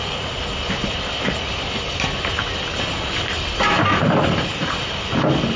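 Yard sound around narrow-gauge steam locomotives standing in steam: a steady hiss and wind rumble on the microphone, with light clicks and two louder knocks, about four and five and a half seconds in.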